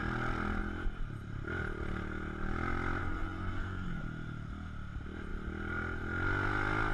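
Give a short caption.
Dirt bike engine running under changing throttle as it rides a rough trail, its pitch rising and falling repeatedly, with occasional knocks and rattles from the bike.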